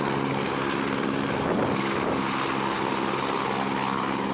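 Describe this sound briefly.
Light helicopter coming in and landing.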